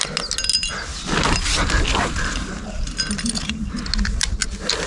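Climbing carabiners and quickdraws clinking in quick, sharp metallic clicks, in a flurry at the start and again about four seconds in, as a lead climber handles the rope at a quickdraw clipped to a bolt.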